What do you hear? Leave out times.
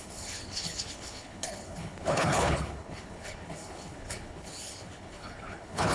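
Cookware handled on a gas stovetop: a series of separate short scrapes and knocks of a steel pot, its glass lid and a metal pan being moved and stirred with a spatula.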